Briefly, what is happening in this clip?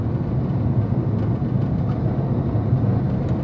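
Steady low rumble of a car driving along a city street: engine and tyre noise.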